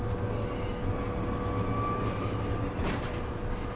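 Cab interior of an Irisbus Civis electric trolleybus under way: the drive gives a steady whine over low road rumble. There is a brief rattle about three seconds in.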